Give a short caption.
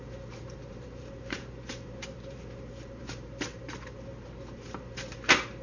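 A deck of tarot cards being shuffled and handled by hand: scattered soft clicks and snaps of cards against each other.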